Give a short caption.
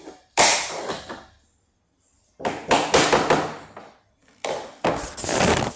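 Flooring work in a small room.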